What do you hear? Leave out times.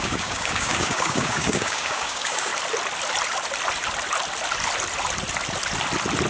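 Flowing floodwater, rushing and sloshing.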